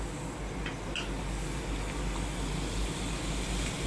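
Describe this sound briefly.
Wheat-flour samosa deep-frying in hot oil in a kadai: a steady sizzle and bubbling.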